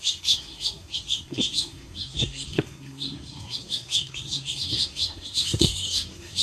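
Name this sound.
finch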